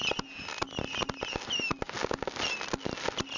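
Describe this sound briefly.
Fireworks going off in a dense run of sharp crackling pops.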